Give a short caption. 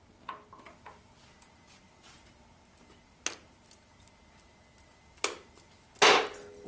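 Steel crowbar clanking against a BMW N54 engine block as it is worked at the bedplate seam, which is stuck fast with sealant. About ten irregular metallic knocks come at uneven gaps, some ringing briefly.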